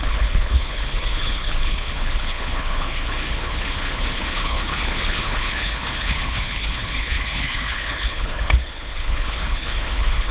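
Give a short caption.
Go-kart engine running continuously at speed with a strong deep rumble underneath, the pitch dipping and rising now and then.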